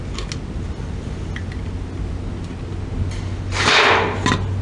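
A metal piece from a cut-up water-heater burner assembly dropped onto concrete, landing with one sharp metallic clatter about three and a half seconds in and a smaller clink half a second later.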